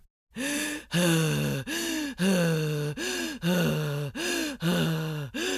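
A voice acting out a monster's panting, a rhythmic breathy 'hih-huh, hih-huh' repeated about five times, roughly one pair a second.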